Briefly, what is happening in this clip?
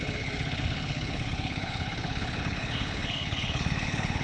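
Motorcycle engine running steadily as the bike rides along the road, with road and traffic noise.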